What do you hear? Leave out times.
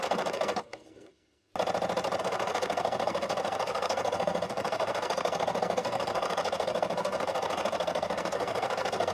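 Brother SE600 embroidery machine stitching, a steady, rapid needle clatter.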